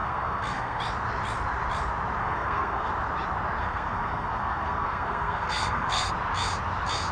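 A crow cawing in two runs of about four short caws, with a few fainter caws between, over the steady distant roar of jet airliner engines.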